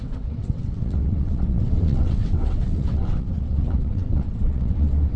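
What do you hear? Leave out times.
Inside the cabin of a Hyundai New Super Aerocity city bus with its C6AF CNG engine, driving off and accelerating.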